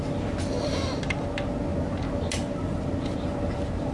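Scattered light metal clicks and taps of a hand tool working the motorcycle engine's bolts, with one sharper clink about two and a half seconds in, over a steady low background hum.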